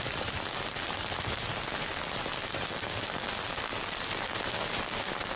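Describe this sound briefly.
Lava flow crackling and hissing: a steady hiss studded with many small, irregular sharp crackles.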